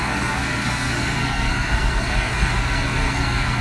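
An engine running at a steady, unchanging pitch, with wind rumbling on the microphone.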